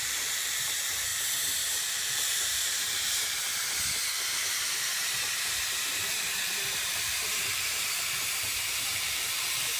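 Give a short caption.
Steady loud hiss of steam escaping from a Wallis & Steevens steam engine with its boiler in steam for a steam test.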